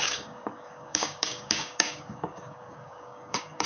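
A spoon stirring a beaten egg mixture in a bowl, knocking against the bowl in a run of sharp, irregular clinks, about nine of them.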